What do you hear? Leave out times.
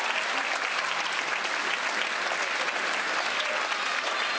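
Large theatre audience applauding steadily at the close of an opera aria.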